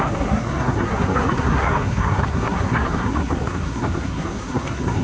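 1993 Ford Mustang convertible's power top motor running as the soft top folds back, over the car's four-cylinder engine idling.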